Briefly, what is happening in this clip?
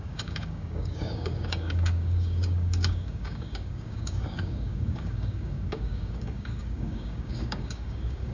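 Scattered light clicks and rattles over a low steady hum.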